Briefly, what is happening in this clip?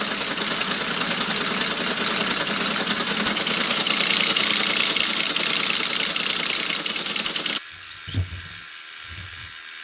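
Teletype ASR 33 printing incoming text: a fast, continuous mechanical clatter of the typing mechanism.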